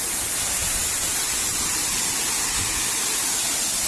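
Waterfall pouring over rocks into a pool: a steady, unbroken rushing hiss.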